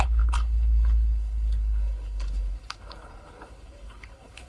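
Handling noise of an eyeshadow palette being turned and opened: scattered light clicks and taps, over a low rumble that stops about two and a half seconds in.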